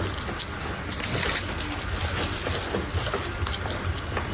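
Close-up eating sounds: a plastic spoon tapping and scraping in a foam takeaway box of fried rice, with chewing. The small clicks are irregular, over a low steady hum.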